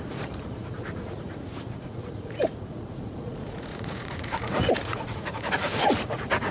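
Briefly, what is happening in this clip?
A corgi panting.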